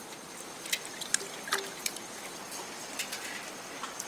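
Water lapping and dripping as colocasia leaves are rinsed by hand in a pot of water and lifted out, with a few light splashes and ticks over a soft steady hiss.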